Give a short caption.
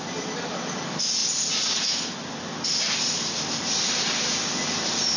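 Steady hiss of machine-shop air and equipment noise around a vertical CNC machining center, dropping away briefly a few times.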